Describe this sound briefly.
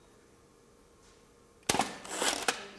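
Two studio flash shots.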